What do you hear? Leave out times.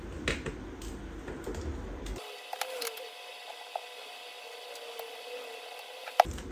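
Electric precision screwdriver whining steadily at a high pitch as it backs out the battery screws.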